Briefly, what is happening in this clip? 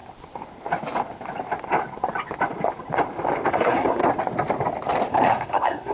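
Hooves of a pair of horses clopping on a dirt road, with the wagon they pull rattling behind.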